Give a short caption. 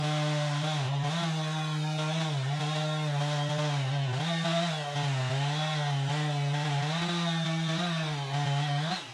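Chainsaw cutting into a hemlock trunk, held at high revs with its pitch dipping and wavering as the chain loads up in the wood.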